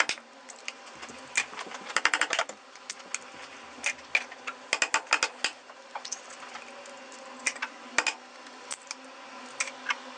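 Eggs being cracked into a plastic mixing bowl: clusters of sharp shell cracks and clicks, coming every second or two.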